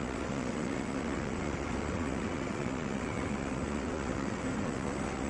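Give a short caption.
Hanger-type shot blasting machine running: a steady mechanical rush with a low hum underneath.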